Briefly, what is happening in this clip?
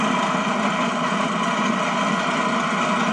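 Ford tractor engine running steadily while it powers a one-row International Harvester corn picker that is picking ear corn. The engine and picker together make an even, unchanging machine drone with a steady hum.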